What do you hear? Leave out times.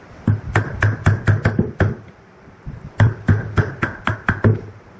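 Wooden mallet striking a wood chisel to chop out the waste between drilled holes in a wooden block.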